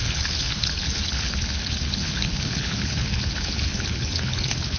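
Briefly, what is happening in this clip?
Halved red bell peppers sizzling in grill pans on the hot top of a small portable wood stove, a steady crackly sizzle full of fine ticks.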